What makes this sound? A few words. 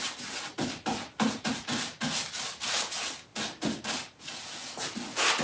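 paintbrush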